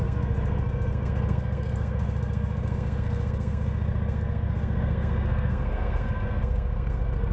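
Motorcycle engine running steadily at cruising speed, with wind and road noise. Its note wavers briefly about six seconds in.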